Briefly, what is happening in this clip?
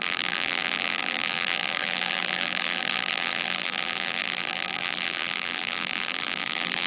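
SX-12 rotary spinner tool cleaning tile and grout: a steady, loud hiss of pressurised hot-water spray and vacuum extraction through the hose, with a faint steady whine underneath.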